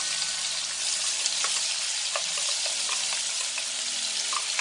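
Wet ground coconut, garlic and ginger paste hitting hot tempered oil in a kadhai, sizzling steadily as the water in the paste meets the oil, with a few scattered crackles and light clicks.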